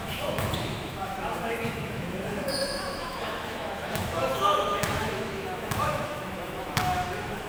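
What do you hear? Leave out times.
Basketball game on an indoor court: a ball bouncing, players' voices calling out, and short high squeaks at several points, all echoing in a large hall.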